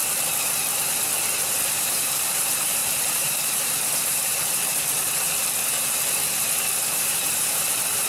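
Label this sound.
drag car engine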